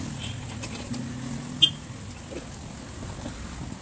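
Street traffic: a motor vehicle's engine running close by, a steady low hum that drops off after about two seconds. A single short high-pitched sound comes about two seconds in.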